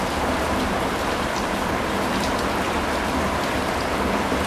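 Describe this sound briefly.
Steady rain falling on a surface, an even hiss with scattered sharp drop ticks.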